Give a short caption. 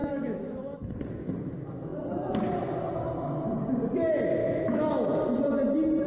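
Thuds and knocks of a sword-sparring bout on a wooden hall floor: stamping footwork.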